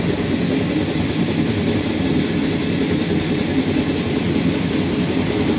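Engine oil flushing machine running steadily, its pump circulating cleaning solution through the engine and filter: an even mechanical hum and whir with no change in pitch.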